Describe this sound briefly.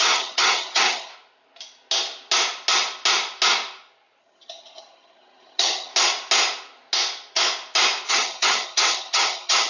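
Hammer striking an aluminium bearing-race driver, driving the pinion bearing race into the bore of a GM 8.2-inch 10-bolt axle housing.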